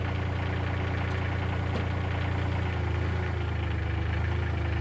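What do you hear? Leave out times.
Compact tractor engine idling steadily.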